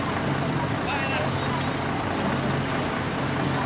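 Steady drone of a motor vehicle engine in street noise, with faint voices.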